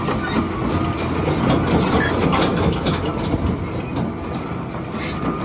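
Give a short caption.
John Deere 350D LC hydraulic excavator's diesel engine running under load, with a continuous metallic clatter of its steel track chains as the machine travels.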